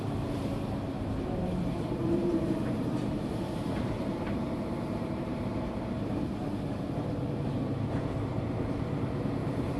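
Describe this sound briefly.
Mercedes-Benz Citaro G articulated bus's OM457 six-cylinder diesel and ZF Ecomat 6HP automatic gearbox, driving in the low gears; the engine note rises and falls as the bus pulls through the gears.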